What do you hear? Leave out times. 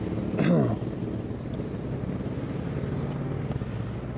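A motor vehicle engine running steadily as a low hum.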